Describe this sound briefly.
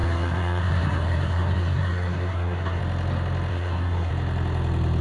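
Komatsu mini excavator's diesel engine running steadily at a low, even speed.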